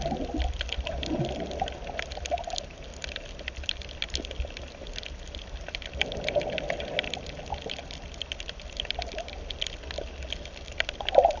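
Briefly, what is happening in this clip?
Water sloshing and gurgling around a camera held underwater, with scattered clicks throughout.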